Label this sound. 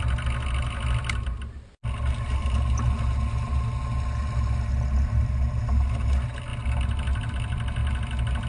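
drill press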